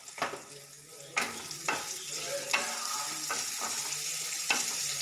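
Sliced onions sizzling in hot mustard oil in a kadai while a spatula stirs them. The spatula scrapes and knocks against the pan about half a dozen times, and the sizzle grows louder about one and a half seconds in.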